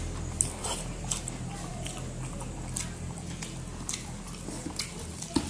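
Close-miked eating sounds: a mouthful of rice and vegetables chewed, with many sharp wet clicks and smacks. A low steady hum lies underneath.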